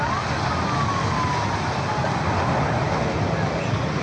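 Steady beach ambience: the wash of small waves and wind on the microphone. In the first two seconds a few faint, thin whistling tones glide up and then slowly down.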